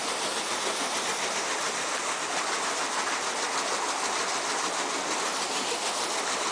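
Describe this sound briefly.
Continuous loud mechanical clatter and rattle, steady and unbroken, with no distinct tone.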